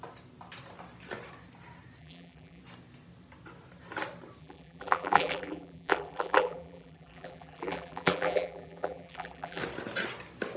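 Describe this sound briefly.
Makeup items clicking and rattling in a hard makeup case as it is handled and rummaged through, with irregular knocks.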